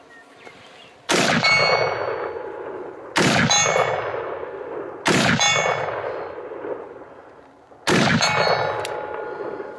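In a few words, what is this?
rifle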